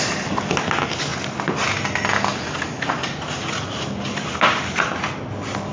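Pages of a paperback picture book being riffled and flipped by hand: irregular paper rustling with sharp crackling clicks, a louder snap about four and a half seconds in, and a short swish of pages at the start and again near the end.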